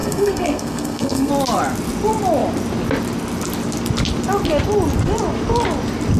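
Soda glugging and gurgling in a 2-liter plastic Coca-Cola bottle as it is drunk from, in short uneven gulps, with a few sharp clicks.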